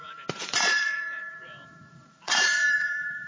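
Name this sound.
steel target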